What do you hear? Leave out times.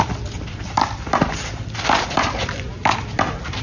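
Handball rally: a small rubber ball smacked by hands and off the wall in a fast, uneven string of sharp slaps, often in quick pairs.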